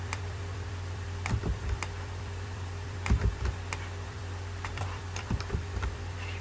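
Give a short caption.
Computer mouse and keyboard clicks on a laptop, picked up by its own microphone over a steady low electrical hum.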